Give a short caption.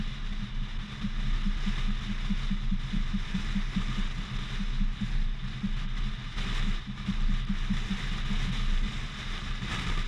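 Steady wind and road noise from a car driving at highway speed, picked up by a camera mounted on the outside of the car, with a constant low rumble of wind on the microphone.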